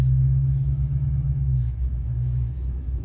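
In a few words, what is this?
pickup truck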